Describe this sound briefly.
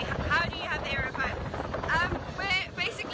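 Wind buffeting the camera microphone in a steady rumble aboard a sailing boat in rough sea, with a woman's voice coming and going over it.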